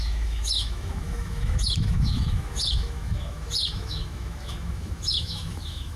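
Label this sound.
bird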